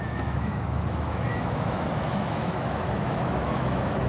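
Scania truck pulling a trailer drives past, with a steady engine drone and tyre noise that grows slightly louder as it comes close.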